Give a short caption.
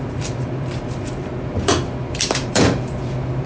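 Sprigs of fresh greenery being handled and worked into an arrangement.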